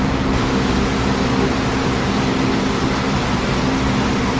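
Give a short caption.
Steady machine hum with a low tone and a constant hiss, unchanging throughout.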